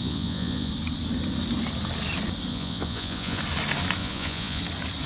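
Steady, high-pitched chorus of insects droning evenly, with a few faint rustles in the second half.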